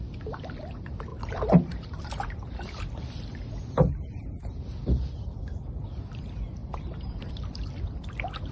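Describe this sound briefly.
Water trickling and dripping around a canoe moving on calm water. Small clicks run throughout.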